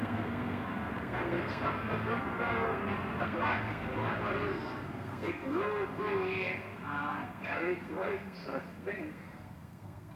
Barry Sheene Classic Races ... one point stereo mic to minidisk ... some classic bikes including two Patons and an MV Agusta ...
Scarborough, UK, 23 May 2009